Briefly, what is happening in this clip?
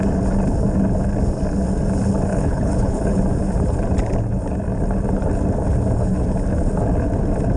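Steady rush of wind on the microphone over the rumble of bicycle tyres, ridden at speed.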